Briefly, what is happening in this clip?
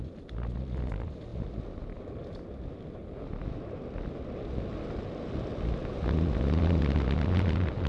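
Wind buffeting the microphone and tyre rumble as a mountain bike rolls fast down a rough dirt trail, with rattling knocks from the bike over the ground.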